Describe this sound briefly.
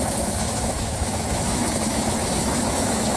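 Hard jet of water from a garden hose nozzle spraying onto a pool filter and splashing off the concrete: a steady rushing hiss that dips briefly a few times as the spray moves.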